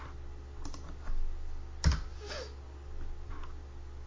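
A few scattered clicks from working a computer at a trading desk, the loudest about two seconds in, over a low steady hum.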